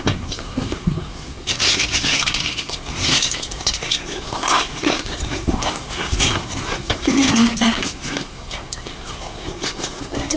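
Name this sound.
chewing papad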